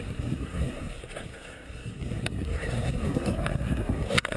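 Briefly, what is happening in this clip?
Wind buffeting an action camera's microphone and mountain bike tyres rumbling over a dirt trail at speed, with a few sharp clicks and knocks from the bike rattling over bumps.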